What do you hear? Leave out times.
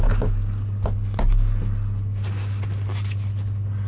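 Plastic toothbrush scrubbing a VCR power-supply circuit board with isopropyl alcohol, a soft high bristly hiss.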